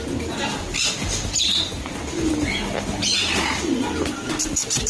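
Birds calling: scattered short high chirps and a few low cooing notes, with a quick run of clicks near the end.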